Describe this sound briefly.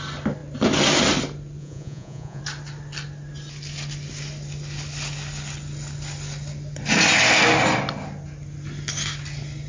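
Brief scraping, rustling handling noises during bread-making, three of them.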